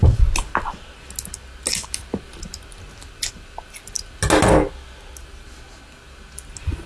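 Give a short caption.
Irregular quiet clicks and knocks of a boxed card deck's packaging being handled and opened.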